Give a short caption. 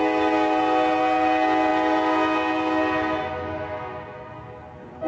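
Approaching diesel locomotive's multi-chime air horn sounding several notes at once in a series of long blasts.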